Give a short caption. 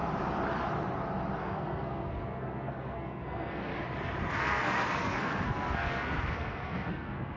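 Road traffic on the highway across the bridge: a steady low rumble of passing vehicles.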